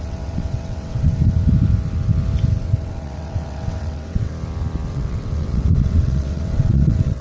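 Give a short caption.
Small engine of a Blade GP 767 motorised backpack sprayer running steadily at a distance while the crop is sprayed.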